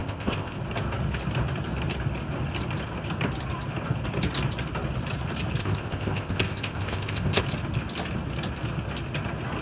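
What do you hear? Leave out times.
Heavy rain with hail: a steady downpour hiss packed with many sharp, irregular clicks of hailstones striking a wooden deck.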